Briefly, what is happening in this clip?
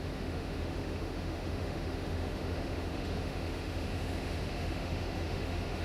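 CFR class 64 diesel-electric locomotive idling with its train standing, a steady engine hum.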